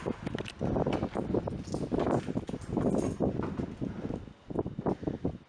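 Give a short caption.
Knocks, creaks and scraping of an old wooden door being pushed and squeezed through, with footsteps and scuffs.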